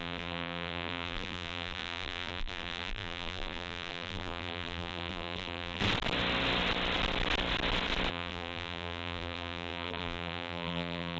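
Steady high buzz of a Beta65S brushed-motor micro quadcopter in flight, with the pitch shifting as the throttle changes and settling into a steadier tone near the end.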